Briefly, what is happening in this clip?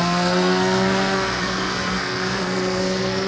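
Engines of traffic heard from inside a car's cabin as a sport motorcycle rides alongside.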